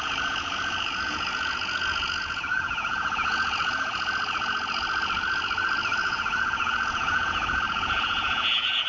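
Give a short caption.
Police motorcycle siren sounding continuously in a fast warbling tone, with road and wind noise beneath.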